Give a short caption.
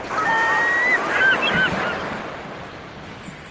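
Birds calling: a quick run of short calls.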